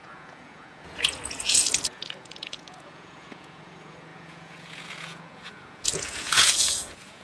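Hands squeezing and crushing green floral foam bricks, in two short bursts: one about half a second in and a longer one about five and a half seconds in.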